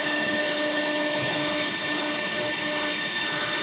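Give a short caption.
Maxicam 0609B CNC router spindle running with a steady high whine as a 4 mm Polishcut cutter mills 10 mm polycarbonate sheet. The higher hiss of the cut swells and fades as the cutter moves along the profile.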